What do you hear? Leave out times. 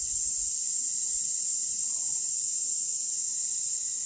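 Steady high-pitched drone of an outdoor insect chorus, even throughout, with a few faint soft knocks and rustles underneath.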